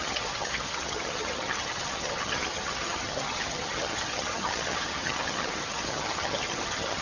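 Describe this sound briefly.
Small rocky woodland stream running over stones: a steady rush of flowing water.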